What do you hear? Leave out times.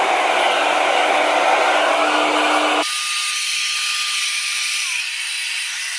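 Parlux Alyon hair dryer running, a steady rush of blowing air.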